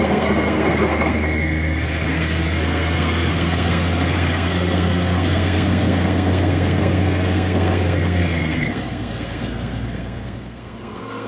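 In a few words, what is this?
drilling rig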